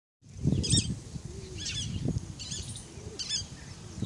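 A bird calling repeatedly: a short cluster of high, chirpy notes about once a second, four times. Under it runs an uneven low rumble, loudest in the first second.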